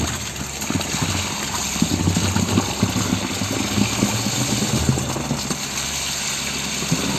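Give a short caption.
Wet concrete gushing steadily out of a concrete pump's hose into a foundation beam trench, with the pump's engine running underneath.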